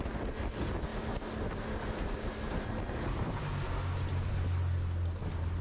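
Small aluminium boat under way on the sea: a steady rush of wind on the microphone and water against the hull, with the low hum of the boat's motor, which grows stronger about halfway through.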